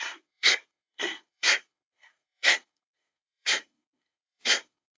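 Kapalabhati breathing: a woman's sharp, forceful exhalations through the nose, each a short puff of air. Four quick ones come about half a second apart, then slower ones about one a second.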